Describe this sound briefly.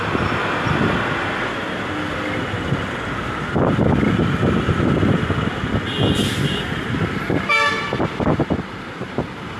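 Road traffic noise from a jammed city street, with vehicle horns.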